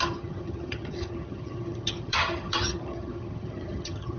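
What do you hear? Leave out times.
Metal fork and spoon clinking and scraping against a plate while eating. A few scattered clinks.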